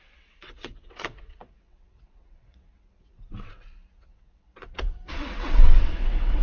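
A few clicks, then a Volkswagen turbo-diesel engine cranks briefly and fires about five seconds in, settling into a steady idle. The battery sags to about 8.8 volts while cranking, which the owner takes as a sign it needs charging or replacing.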